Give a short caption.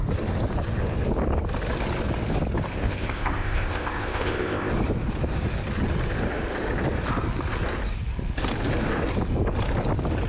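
A mountain bike at speed on a dirt downhill trail, with wind rushing over the microphone and the tyres and frame rattling.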